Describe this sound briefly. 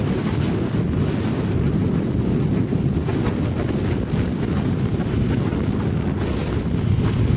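A vehicle driving along a gravel road: a steady low rumble of engine and tyres, with wind buffeting the microphone.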